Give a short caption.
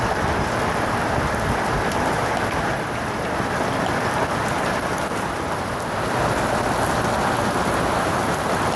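Heavy rain and hail falling on paving and puddles: a steady rush of water with many sharp little impacts.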